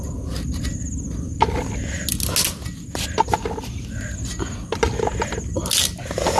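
Scattered clicks and light knocks as okra pods are handled in an aluminium pot and their ends trimmed with a cleaver, the sharpest knock about six seconds in.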